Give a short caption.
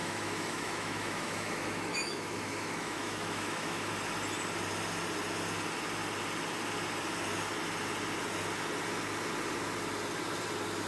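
Engine of a rail-mounted track maintenance machine running at a steady, even drone.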